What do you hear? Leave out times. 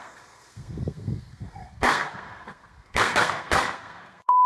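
Firecracker going off.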